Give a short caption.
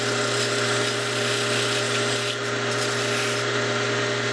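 Sandpaper rubbing by hand against a small wooden wheel rim, smoothing the breakout inside its freshly drilled spoke holes, over a steady machine hum.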